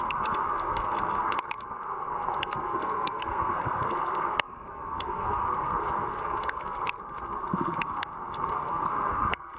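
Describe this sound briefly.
Underwater ambience picked up by a camera in the sea.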